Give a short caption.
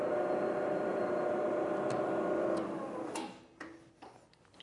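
Milling machine spindle running with a steady pitched hum while a countersink deburrs a freshly tapped hole in a metal plate.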